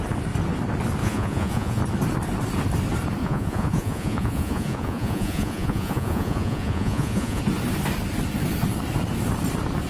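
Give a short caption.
A passenger train's coaches running at speed, heard from an open doorway: a steady loud rumble of wheels on track, with scattered sharp clicks as the wheels cross rail joints and points.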